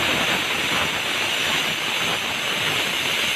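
Pressure cooker whistling: steam blows out past the weight valve on the lid in a loud, steady hiss, the sign that the cooker has come up to pressure.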